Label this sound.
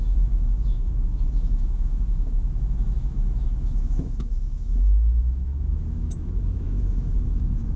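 car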